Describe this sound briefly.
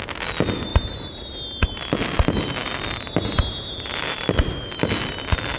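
Fireworks display.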